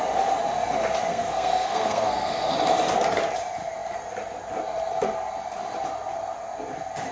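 Toy truck pushed across a tiled floor, its plastic wheels rolling with a steady rumble and a few small knocks, loudest for the first three seconds or so and softer after that.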